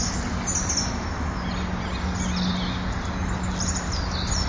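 Birds chirping and singing over quiet outdoor ambience, with a steady low hum underneath.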